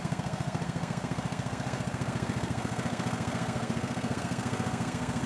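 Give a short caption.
A 15-horsepower lawn tractor engine running steadily just after a cold start on full choke.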